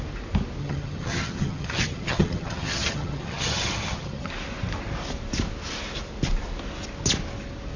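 A small kitten's paws ticking and scuffing on a wooden floor as it walks: a string of faint, irregular clicks.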